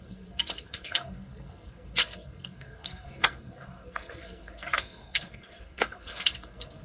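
Irregular small clicks and taps of a neckband Bluetooth earphone's plastic control-unit housing being handled and pried open by hand.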